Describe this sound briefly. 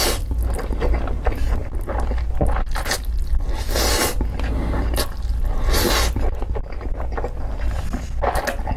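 Close-miked slurping of sauce-coated noodles: about eight loud, drawn-out slurps spread through, with wet chewing and mouth sounds between them.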